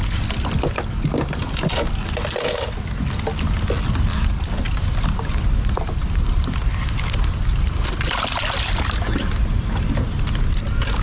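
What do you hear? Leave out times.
Handling noise aboard a plastic fishing kayak: scattered clicks and knocks of tackle and a landed fish against the hull, over a steady low rumble.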